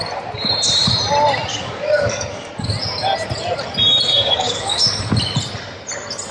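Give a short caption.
Basketball dribbled and bouncing on a hardwood gym floor, with a few short high squeaks and indistinct shouts from players and onlookers, echoing in a large hall.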